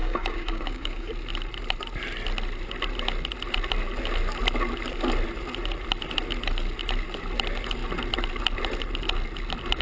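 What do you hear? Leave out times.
GoPro camera tied onto the bicycle with a shoelace, rattling and vibrating against the bike as it rolls over a dirt and gravel path: a dense, continuous clatter of rapid ticks.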